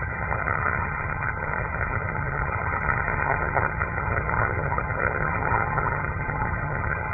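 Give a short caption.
Water spraying from a garden hose onto a lawn, slowed down with the slow-motion footage into a steady, low, muffled rush with no high end.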